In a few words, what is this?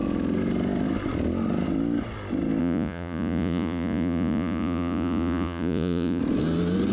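dirt bike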